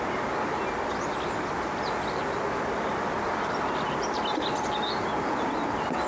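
Steady hum of a honeybee colony at an open hive, with birds chirping now and then. A few sharp clicks come in the second half, the loudest about five and a half seconds in, as the beekeeping gear is handled.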